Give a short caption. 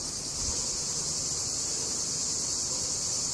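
A chorus of cicadas buzzing in one steady, unbroken high-pitched drone.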